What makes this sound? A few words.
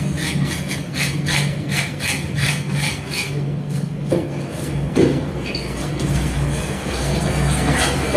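scraping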